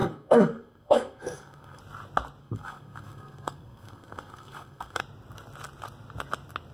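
A girl coughing three times in quick succession, a cough left over from a cold. Then faint sticky clicks and squelches as slime is pressed and pulled apart by hand.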